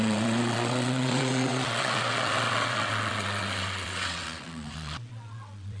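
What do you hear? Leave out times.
Peugeot 205 rally car's four-cylinder engine revving hard up through the gears, its pitch climbing and dropping at each shift as the car drives past at speed. The sound is cut into three passes.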